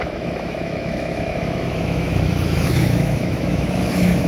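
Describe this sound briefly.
Motorcycle ridden at a steady cruise, its engine running evenly under wind and road noise, heard from the pillion seat, with a few brief swishes as traffic passes.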